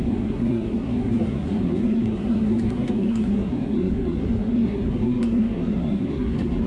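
Cabin noise of an Airbus A320neo taxiing: the engines and air conditioning give a steady hum with two constant low tones under it, and faint small ticks from the cabin now and then.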